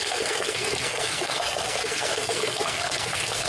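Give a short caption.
Small cascade of water trickling down over stacked rocks and splashing into a shallow pool, a steady splashing without pauses.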